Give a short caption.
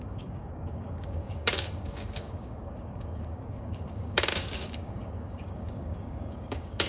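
Small steel #8 and #10 machine-screw nuts being dropped one at a time onto sorted piles, each landing with a sharp metallic clink.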